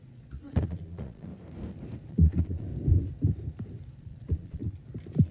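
Irregular soft low thumps and rustling of handling and movement close to the microphone, with one sharper click about a second in.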